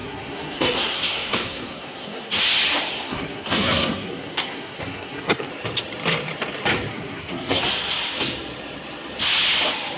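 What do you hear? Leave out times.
Fully automatic four-cavity PET bottle blow moulding machine running through its cycles.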